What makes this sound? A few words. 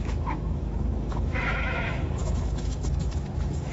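dog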